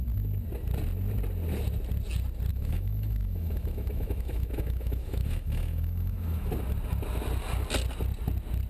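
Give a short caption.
A Chevy Cobalt's Ecotec 2.2-litre four-cylinder with a Corsa cat-back exhaust, heard from the car itself while it drives slowly in traffic: a steady low engine and exhaust drone with road rumble.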